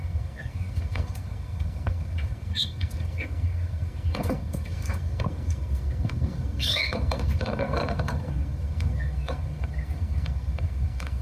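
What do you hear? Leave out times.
Young house finch chirping: short, high single calls at irregular intervals, about a dozen in all.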